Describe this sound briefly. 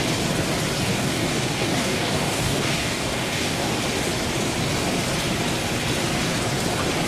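A steady, even hiss of background room noise with no distinct events.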